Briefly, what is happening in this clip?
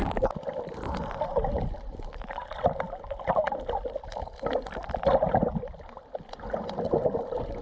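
Muffled underwater water noise picked up through a submerged action camera: irregular gurgling and low rumbling of water moving around the camera as the swimmer moves along the seabed.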